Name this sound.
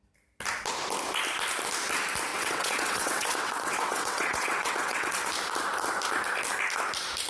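applause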